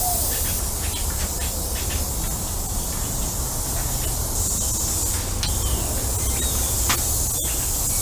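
Aerosol can of spray adhesive hissing in a long, nearly unbroken spray as glue is laid onto upholstery foam.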